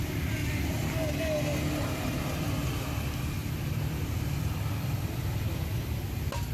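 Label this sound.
background noise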